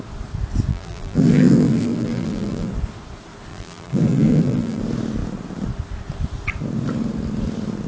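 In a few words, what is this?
dog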